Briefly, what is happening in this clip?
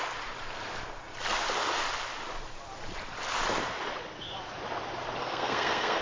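Waves washing on a sandy beach, with wind on the microphone.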